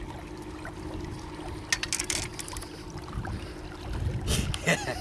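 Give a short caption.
Wind rumbling on the camera microphone under a faint steady hum.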